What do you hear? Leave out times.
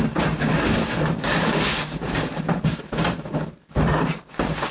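Large cardboard toy box being handled and turned on a tabletop: irregular scraping and rubbing of card, with light knocks.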